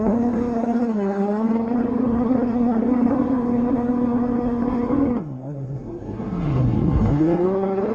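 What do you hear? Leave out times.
A ZMR250-clone racing quadcopter's brushless motors (RCX2205 2300 kV on 4S) whining with their propellers, the pitch wavering with throttle.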